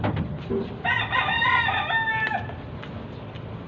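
A rooster crows once, a single call of about a second and a half beginning about a second in, held steady and then falling away at its end. A few short clicks come just before it.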